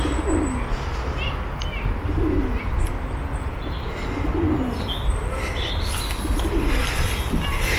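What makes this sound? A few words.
pigeon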